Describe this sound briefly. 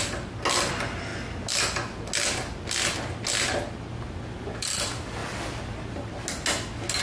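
Hand ratchet clicking in short bursts, worked back and forth with brief pauses, as it tightens a fork pinch bolt on a motorcycle's triple clamp.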